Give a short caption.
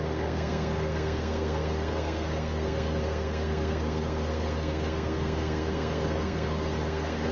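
Cessna 172's piston engine and propeller at full takeoff power, heard from inside the cockpit as a loud, steady drone made of several steady tones.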